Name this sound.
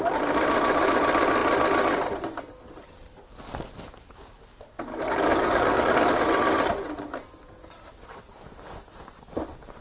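sewing machine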